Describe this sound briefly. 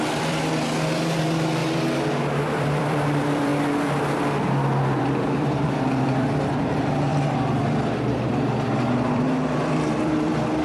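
Several pickup truck race engines running on track at once, their pitches stepping up and down as the trucks accelerate and lift through the laps.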